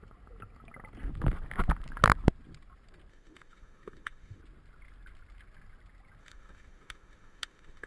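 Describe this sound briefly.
Underwater sound picked up through an action camera's waterproof housing.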